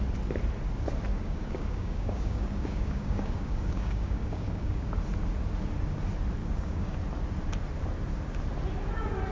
Pedestrian passage across/below Radio Rijeka building.